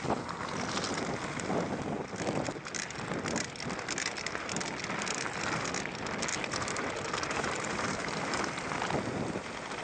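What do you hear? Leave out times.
Heavy wind rushing over a handlebar-mounted camera's microphone as a mountain bike descends at about 28 mph, mixed with the rattle of the tyres and bike on a loose gravel track.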